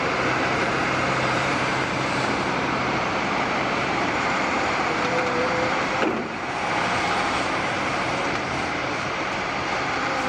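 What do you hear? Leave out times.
Liebherr R 946 crawler excavator's diesel engine and hydraulics running steadily under load, with a low hum and a wavering whine, while it digs and swings soil for a loaded tipper truck.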